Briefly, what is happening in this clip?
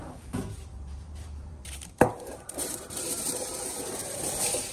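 Hand food-preparation noises: scattered knocks and clicks on wood and cookware, between stretches of rubbing and scraping.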